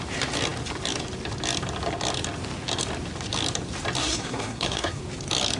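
Ratcheting torque wrench clicking faintly and irregularly as it is swung back and forth, running down the front axle pinch bolt.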